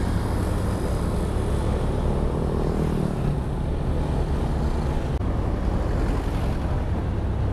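Honda Genio 110 cc scooter riding at road speed: a steady rush of wind noise over the engine and road sound, with no breaks or sudden events.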